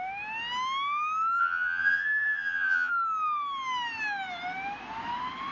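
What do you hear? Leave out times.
Ambulance siren in a slow wail.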